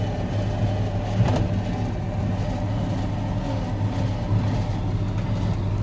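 Truck engine running steadily as the fuel tanker drives slowly along a rough dirt road, heard from inside the cab. There is a brief knock about a second in.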